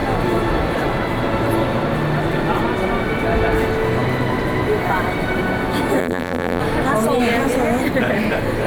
台北世界貿易中心, Xinyi District, Taipei city - In Art Fair
Xinyi District, 台北世界貿易中心展覽大樓(世貿一館)